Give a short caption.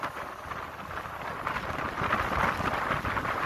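Wind rushing over the microphone of a moving open vehicle on a highway, with a steady hiss of road and engine noise.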